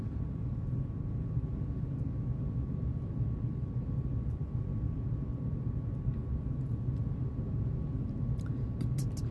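Steady low rumble with a faint steady hum over it, and a run of sharp clicks near the end.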